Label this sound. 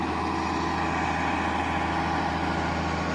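tractor engine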